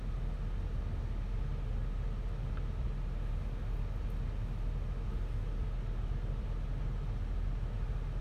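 Ford F-350 pickup's engine idling steadily, a low, even rumble heard from inside the cab.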